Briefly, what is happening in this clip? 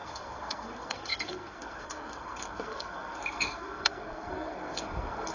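Hands handling boiled crayfish on a ceramic plate: scattered small clicks and cracks of shells and plate, with a few sharper clicks.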